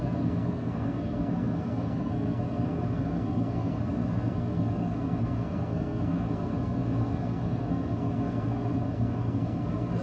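A steady low machine hum that does not change in pitch or level.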